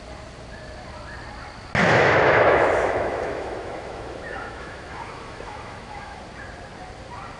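A single close gunshot about two seconds in, its report echoing and dying away over about two seconds.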